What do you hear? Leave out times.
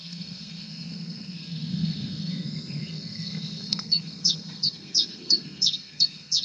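Common chiffchaff singing: four bouts of about ten quick, evenly spaced high notes, with pauses between them. A faint steady high tone runs under the later songs.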